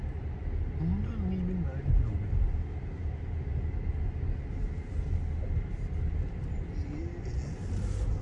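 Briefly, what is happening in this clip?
Steady low rumble of a car's engine and tyres, heard from inside the cabin as the car drives.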